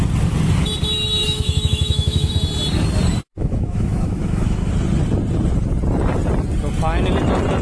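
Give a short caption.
Motorcycle engine running close by with a steady fast pulse, in jammed city traffic.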